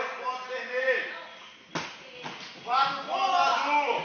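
Voices calling out during the first second and again in the last second, with one sharp knock about halfway through.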